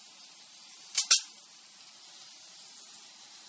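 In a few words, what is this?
click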